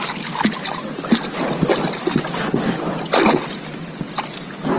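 Hooked pike thrashing at the lake surface as it is drawn in by hand on the line: a run of irregular sharp splashes, with a longer, louder flurry a little past the middle.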